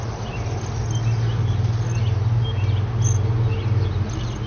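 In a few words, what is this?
chirp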